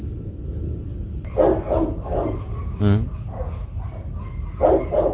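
Dogs barking in two quick runs of short barks, one starting about a second in and another near the end.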